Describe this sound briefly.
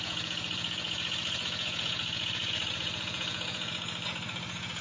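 Two-wheel hand tractor's engine running steadily while it tills a flooded rice paddy.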